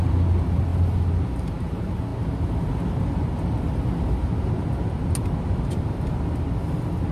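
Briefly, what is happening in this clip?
Steady low rumble of road and engine noise inside a moving car's cabin, with a few faint clicks.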